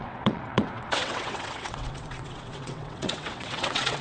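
Shattered tempered glass of a van's rear window cracking as gloved hands pull the taped pieces out of the frame: a few sharp cracks in the first second, then a denser run of crackling and snapping.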